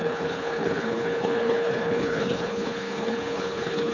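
Ring rolling mill running as it rolls a red-hot forged steel ring: a steady mechanical drone with a constant humming tone.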